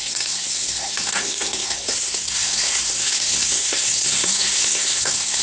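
Oil sizzling in a metal kadai as chopped garlic fries among dried small fish (kachki shutki), with a spatula scraping and clicking against the pan as it is stirred.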